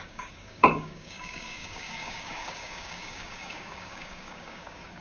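Chicken omelette batter poured onto a hot, oiled cast-iron tawa, frying with a steady sizzle that starts just after a sharp clink about a second in.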